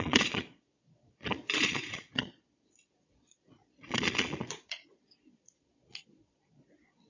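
Three short rasping bursts, with light clicks between them, as a coiled DisplayPort cable is handled and bundled with nylon zip ties.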